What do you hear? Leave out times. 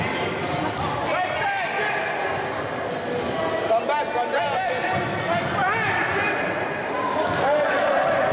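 Basketball game sounds in an echoing gym: a ball bouncing on the hardwood court, short sneaker squeaks, and the voices of players and spectators calling out throughout.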